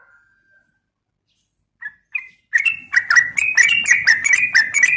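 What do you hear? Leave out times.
Yellow-vented bulbul (trucuk) calling.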